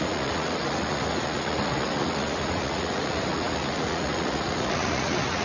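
Shallow river rushing steadily over a rocky riffle.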